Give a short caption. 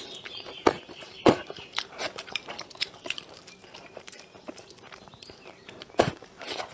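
A person eating braised crucian carp and rice: chewing, biting and mouth smacks, a string of short, sharp clicks and crunches.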